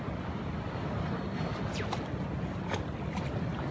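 Wind rumbling on the microphone over the steady rush of surf, with a few brief light splashes from a dog wading in a shallow rock pool.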